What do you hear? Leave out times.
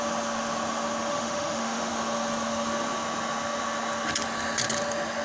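Heat gun blowing steadily, a hot-air hum used to soften the bitumen sound-deadening mat.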